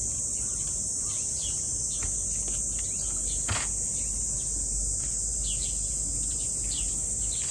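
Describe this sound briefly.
A steady high-pitched insect chorus, with frequent short bird chirps over it and a low outdoor rumble underneath.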